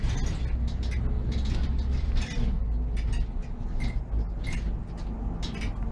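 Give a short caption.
Interior of a SOR NB 12 city bus under way: the steady low drone of the engine and drivetrain, with frequent short clicks and rattles from the bus's fittings.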